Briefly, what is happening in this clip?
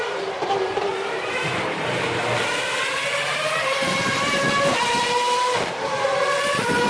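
Formula One cars' 2.4-litre V8 engines running at high revs as they accelerate past, pitch climbing and stepping down at each upshift, loud throughout.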